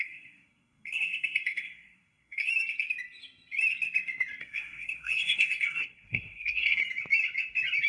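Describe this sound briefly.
Recorded bird calls played through an AOMAIS portable Bluetooth speaker as a bird deterrent.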